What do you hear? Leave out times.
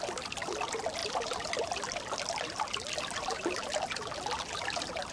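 A brook babbling steadily: a continuous trickle full of small bubbling gurgles.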